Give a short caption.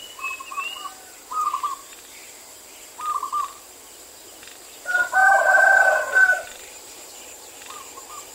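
Outdoor bird calls.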